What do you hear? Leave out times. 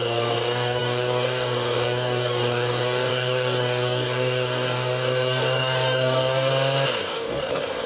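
Gasoline chainsaws at full throttle, chains cutting through a round of very dry, hard firewood: one chain freshly sharpened, the other run about two tanks of gas since sharpening.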